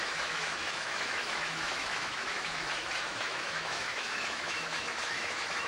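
Steady, dense crowd noise at a busy open-air street market, an even hiss with a clapping-like crackle.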